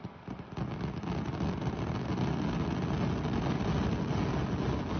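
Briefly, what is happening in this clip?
A burning fireworks stockpile going off.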